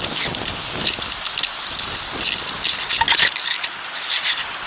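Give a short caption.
River water rushing over a small rocky cascade, heard close up, with a steady hiss and many sharp crackling splashes.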